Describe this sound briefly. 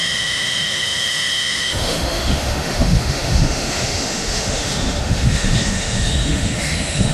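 F-15 Eagle jet engines running on the ground: a steady, high turbine whine made of several fixed tones.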